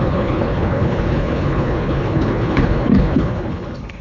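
Steady background hiss while a plastic ATV airbox lid is handled, then two sharp clicks about three seconds in, a quarter second apart, as the lid is pressed into place on its tight clips.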